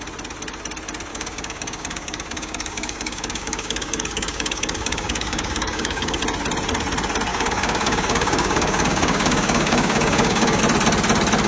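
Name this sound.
tractor engine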